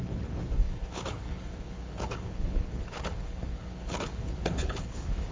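A pencil scratching short tick marks on a stretched canvas against a ruler, about one stroke a second, with a few quicker ones near the end, marking off the 2-inch grid intervals.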